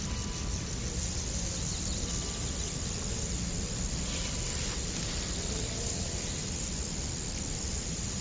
Saint-Martin-de-Nigelles, France - Crickets in the grass
On a very hot summer day, crickets in the grass and small wind in the blades of grass.
19 July, 09:58